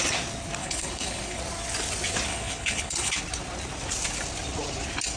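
Charcoal fire under roasting chickens crackling, with a few sharp pops spread out over a faint steady background. A single knock right at the start is the loudest sound.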